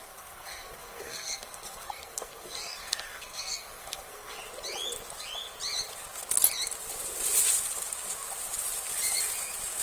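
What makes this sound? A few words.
bird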